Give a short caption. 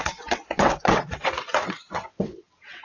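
Foil balloons crinkling and rustling as they are handled while a latex modelling balloon is tied around their corners, with scattered small taps. It comes in irregular spells.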